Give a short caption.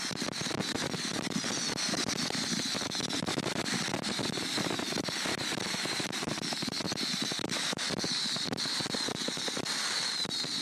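Fireworks finale: a continuous, dense barrage of bangs and crackling with no gaps, over a high whistling that keeps falling in pitch.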